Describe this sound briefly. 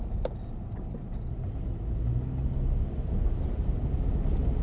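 Car driving on a narrow paved forest road, heard from inside the cabin: steady low road and tyre rumble, with the engine's hum coming and going.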